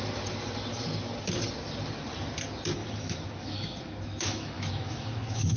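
Clips of an LCD panel's frame being pried loose with a small screwdriver: three sharp clicks about a second and a half apart, then a louder dull knock near the end as the frame is handled.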